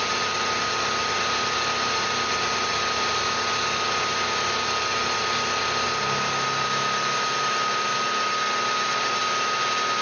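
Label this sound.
milling machine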